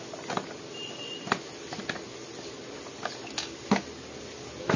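Hands handling the white plastic case of an AccuNeb compressor nebulizer while getting ready to open it: scattered light clicks and taps on the plastic, then a louder burst of handling noise near the end.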